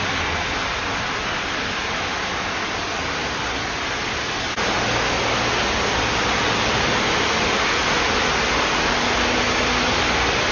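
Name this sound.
rain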